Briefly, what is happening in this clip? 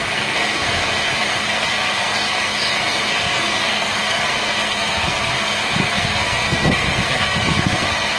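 Car engine idling steadily, with a few short knocks.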